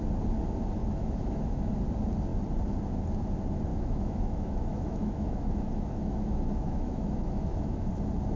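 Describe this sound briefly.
Car driving: a steady low rumble of road and engine noise with no sudden events.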